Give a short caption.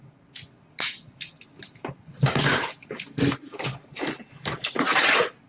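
Handling noise from a metal trading-card tin being unwrapped and opened: irregular clusters of sharp crackles and rustles, some very loud, with pauses between them.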